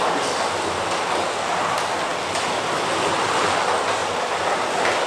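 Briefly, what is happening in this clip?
Slot cars racing around a multi-lane track: a steady whir of small electric motors running without letup.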